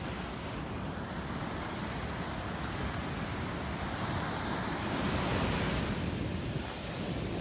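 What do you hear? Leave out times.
Sea surf washing up a sandy beach in a steady rush.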